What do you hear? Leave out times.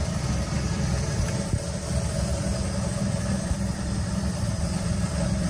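Steady low rumble and hum of machinery running under load: a generator prototype powering an air conditioner, heater and lamps while a floor fan is plugged in. The noise stays even throughout.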